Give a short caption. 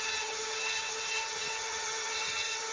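Dremel rotary tool with a conical abrasive stone running at high speed, a steady high-pitched whine, grinding away the acrylic of an orthodontic appliance.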